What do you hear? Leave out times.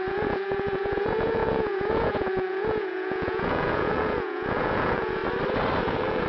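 Racing quadcopter's four Sunnysky 2204 brushless motors and propellers, heard close from the onboard camera.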